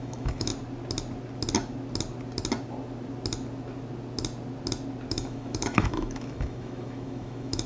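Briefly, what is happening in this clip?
Irregular clicking of a computer keyboard and mouse.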